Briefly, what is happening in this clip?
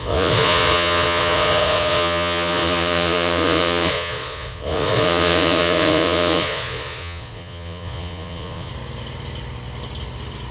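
Gas-powered hedge trimmer.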